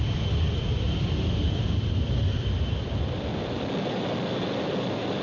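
B-52 Stratofortress bomber's eight jet engines at takeoff power during the takeoff roll: a loud, steady jet noise with a deep rumble and a steady high whine. The deep rumble thins out about three and a half seconds in.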